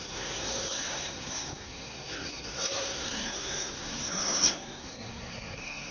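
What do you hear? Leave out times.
Handheld rotary tool running at high speed with a steady whine, cutting a notch in plastic bumper trim. Its pitch shifts up and down while it cuts.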